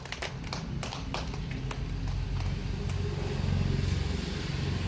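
A motor vehicle's engine running with a low steady hum, growing louder over the first few seconds, with a few scattered claps in the first two seconds.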